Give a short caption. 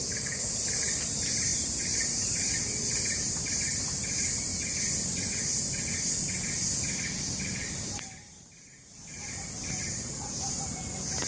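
Forest insects calling in a steady chorus: a loud high buzz pulsing rapidly and evenly.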